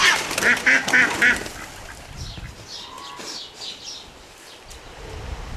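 Farmyard ducks quacking: a quick run of four loud quacks in the first second and a half, then fainter, higher bird calls.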